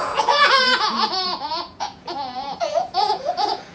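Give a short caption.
Baby laughing in four long, pulsing bouts, with short squeals in between.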